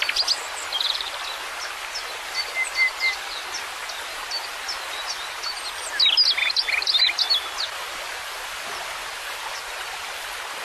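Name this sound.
birds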